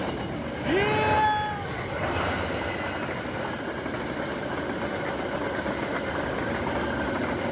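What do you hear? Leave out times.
A fast train passing close by: a loud, steady rumble and rattle of wheels on the rails throughout.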